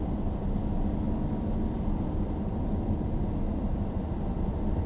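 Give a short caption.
Car driving at a steady speed.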